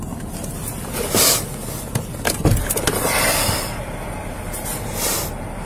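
Patrol car cabin noise: a steady low vehicle rumble, with short hissing surges about a second in, again around the middle and near the end, and one sharp thump just before the middle.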